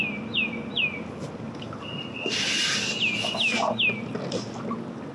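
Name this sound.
bird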